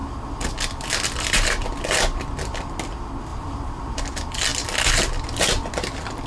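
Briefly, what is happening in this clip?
Foil trading-card packs being torn open and crinkled, one after another.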